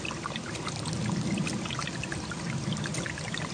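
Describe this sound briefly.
Small woodland stream trickling over sticks and stones: a steady low rush that swells and eases.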